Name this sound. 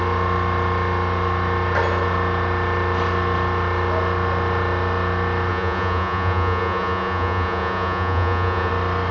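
hydraulic pump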